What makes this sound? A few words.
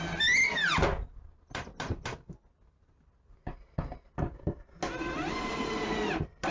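cordless drill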